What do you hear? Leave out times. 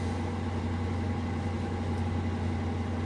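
Bus engine running, heard from inside the passenger cabin as a steady low drone with faint rattles from the body.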